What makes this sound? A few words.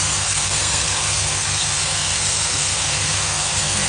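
background noise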